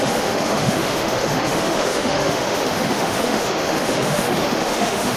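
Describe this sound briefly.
Steady rushing noise with no distinct events.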